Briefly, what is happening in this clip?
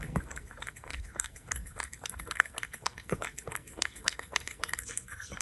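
Cat eating soft food from a saucer.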